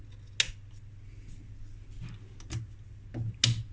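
A handful of sharp, irregular plastic clicks and taps from a hand working an Ole Dich 157MP micro centrifuge, loudest about half a second in and near the end, over a faint steady low hum. The unit answers with no beep: it is dead, which the owner later traces to a broken main power switch.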